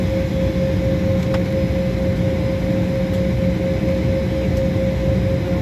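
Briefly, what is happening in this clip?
Inside the cabin of a jet airliner taxiing on the ground: a steady rumble of engine and air-conditioning noise with one constant high whine running through it.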